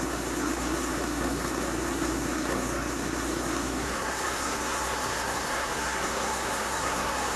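Generac LP5500 propane generator running steadily under a 3 kW load test. About halfway through, its note changes abruptly: the deep hum drops away and a higher tone comes up.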